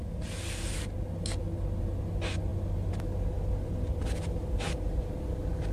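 Steady low background rumble with a faint steady hum, broken by a few soft clicks and a brief rustling hiss about half a second in.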